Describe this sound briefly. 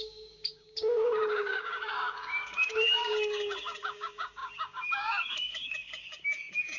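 Birds chirping and warbling together in many quick overlapping calls.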